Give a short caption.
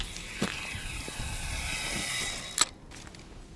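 Casting a feeder rod: a sudden swish.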